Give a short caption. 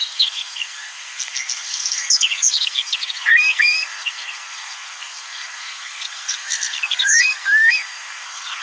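Eurasian curlew calling.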